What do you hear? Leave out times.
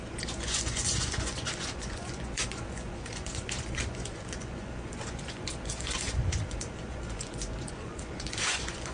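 Foil Magic: The Gathering booster pack wrapper being torn open and crinkled by hand: scattered rustling and crackles.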